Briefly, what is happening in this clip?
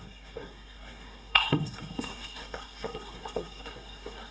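Scattered small clicks and knocks of objects being handled.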